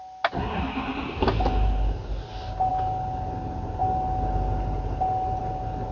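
The 6.6-litre Duramax L5P V8 diesel of a 2020 GMC Sierra 2500 cranks and starts about half a second in, catching right away and settling into a low, steady idle, heard from inside the cab. A single-tone chime dings about once every 1.2 seconds throughout.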